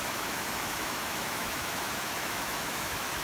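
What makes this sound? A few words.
river rapids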